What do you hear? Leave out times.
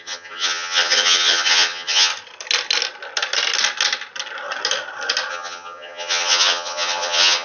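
Marbles rolling around the plastic funnels of a marble run: a continuous rolling rattle with many sharp clicks as they knock together, strike the plastic and drop through the funnel holes.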